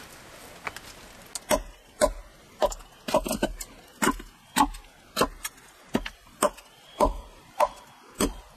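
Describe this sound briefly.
A hatchet chopping into a wooden log.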